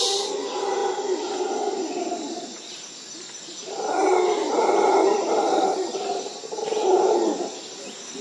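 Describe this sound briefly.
Wild animal calls.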